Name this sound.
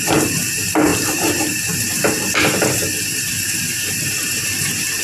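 kitchen utensils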